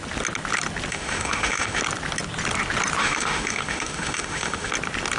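Walking on a concrete path while carrying fishing rods and tackle: footsteps and gear rattling, heard as irregular sharp clicks a few times a second.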